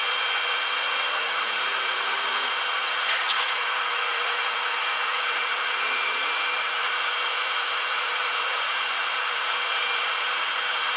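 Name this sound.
room noise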